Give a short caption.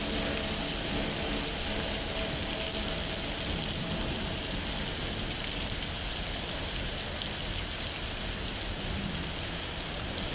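Steady hiss of rain pouring down during a thunderstorm.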